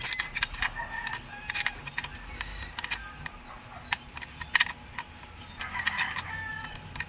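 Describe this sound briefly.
Steel hand tools clicking and clinking irregularly against the metal of a motorcycle's shifter bracket and linkage as the bolts are worked with a wrench and tools are picked up from concrete.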